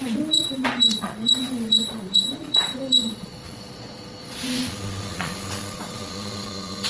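Miele KM5975 induction cooktop's touch controls beep seven times in quick succession, about two and a half beeps a second, as the cooking zone is stepped up to power level 9. About four seconds in, the zone starts heating the stainless steel pan and a steady electrical hum with a faint high whine sets in.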